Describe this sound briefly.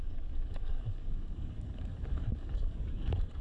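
Mountain bike descending a dirt and gravel trail at speed, with wind buffeting the microphone as a steady low rumble. Frequent sharp knocks and rattles come from the bike as it hits bumps.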